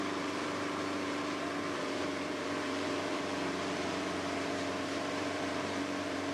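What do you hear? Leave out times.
Motorboat engine running steadily at towing speed, heard from aboard the boat, an even hum with constant pitch, over steady wind and water noise from the wake.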